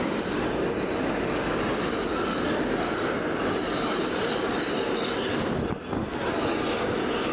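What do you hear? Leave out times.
Kawasaki R160 subway train arriving at an underground station, a steady loud rumble of wheels on rail as it runs in alongside the platform.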